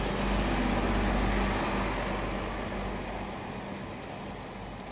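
Recording of a conventional combustion-engine truck driving past at constant speed, heard from outside, played back over loudspeakers. A deep, steady engine drone swells to its loudest about one and a half seconds in, then slowly fades as the truck passes.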